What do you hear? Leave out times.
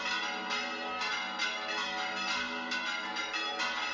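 Church bells ringing close up in a continuous rapid peal, strokes of several bells overlapping with no pause. At least one bell is swung right over, full circle.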